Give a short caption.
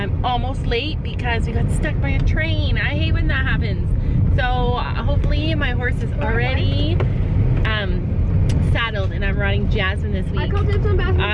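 Steady low road rumble of a car's interior while driving, with voices talking over it.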